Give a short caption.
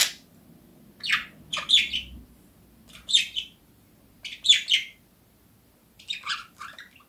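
Budgerigars chirping and chattering in short bursts of high calls, about six bursts spread through.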